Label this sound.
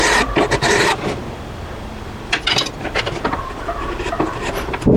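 wood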